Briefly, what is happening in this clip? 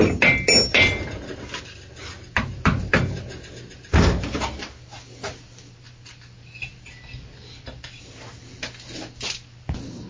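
Hammer tapping a screwdriver against the lip of a stuck cover on a Kawasaki KV75 two-stroke engine case, to work the cover loose.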